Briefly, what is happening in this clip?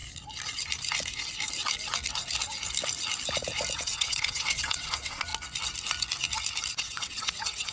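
Metal knife beating a runny mixture in a ceramic bowl: a fast, steady scraping clatter of the blade against the bowl.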